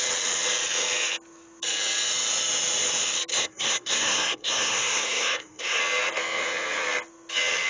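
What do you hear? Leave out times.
Turning tool cutting into a spinning oak lid blank on a wood lathe, as a hissing, scraping run of long passes broken by several short pauses. The lathe's steady hum comes through in the pauses.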